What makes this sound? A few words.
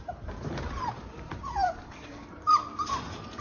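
puppy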